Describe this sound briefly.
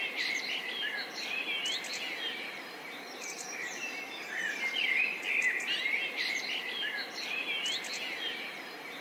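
A chorus of many birds chirping and twittering over a steady background hiss.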